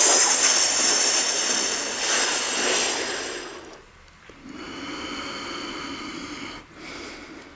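A man doing Sitali (cooling) breath: a long hissing inhale through the curled tongue for about four seconds, then, after a short pause, a quieter breath out.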